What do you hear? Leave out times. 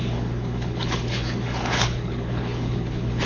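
Paper pages of a spiral-bound book being turned by hand, a few brief page rustles, over a steady low hum.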